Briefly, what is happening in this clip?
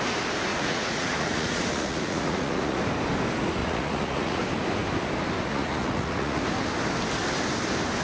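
Ocean surf breaking and washing on a beach, with wind buffeting the microphone.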